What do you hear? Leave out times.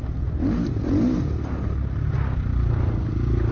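Husqvarna FE350's 350 cc single-cylinder four-stroke engine, uncorked with a Power Bundle kit, revving up and down over and over as the throttle is worked on a trail ride. Rattles and rushing noise from the moving bike run under the engine.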